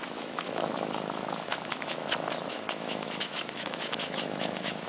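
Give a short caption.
Kittens purring steadily close up, the purr swelling and fading in a slow, even rhythm, with rapid wet sucking and slurping clicks over it from a kitten suckling on fur as if nursing.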